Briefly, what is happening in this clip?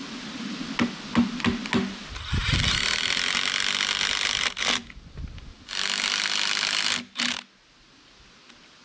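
Tough aspen bark being pried and peeled off a log with a knife: a run of cracks, scrapes and knocks.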